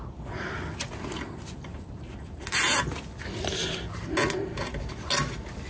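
Plastic zip ties pulled tight through their ratcheting heads to hold a new oil pan gasket in place: one rasping zip about two and a half seconds in, then two shorter ones.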